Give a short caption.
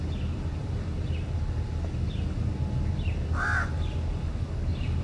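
House crows cawing a few times.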